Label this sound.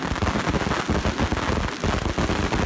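firecracker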